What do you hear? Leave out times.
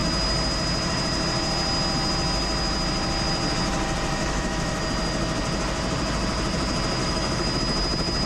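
Helicopter's turbine engine and rotor running loud and steady, a constant high whine over dense, even noise.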